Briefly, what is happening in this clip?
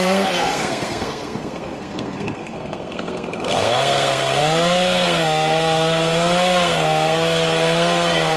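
Gas chainsaw cutting off the coop's wooden posts: it runs at full throttle with its pitch dipping and wavering under load.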